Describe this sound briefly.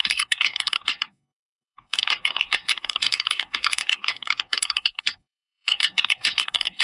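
Typing on a Keychron Q1 aluminium mechanical keyboard with Gateron Phantom Red linear switches and GMK Blue Samurai keycaps, its case modded with foam and tape to damp the hollow ping.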